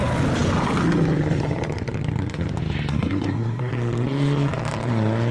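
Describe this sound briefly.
Rally car engines revving hard as the cars accelerate past, the pitch climbing in steps through gear changes and dropping again several times, with tyre and road noise.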